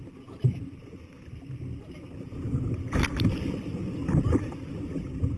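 River water rushing and splashing against a canoe's bow, with several sharp splashes: one about half a second in, two just after three seconds, and the loudest just after four seconds.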